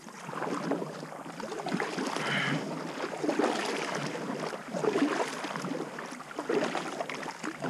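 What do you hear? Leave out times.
Kayak paddle strokes splashing in lake water.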